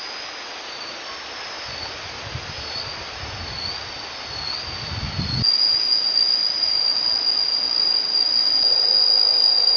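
Cicadas droning in one steady high-pitched tone. The drone wavers for the first half, then about five and a half seconds in it turns louder and steadier.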